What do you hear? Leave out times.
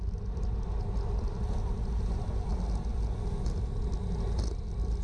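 Steady rumble of wind across a bike-mounted GoPro's microphone at racing speed on a road bicycle, with scattered sharp clicks and rattles from the bike over the road.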